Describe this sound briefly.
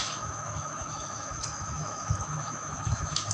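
Light scattered clicks and scrapes of a metal spoon in a bowl of sweet vermicelli as a small child eats.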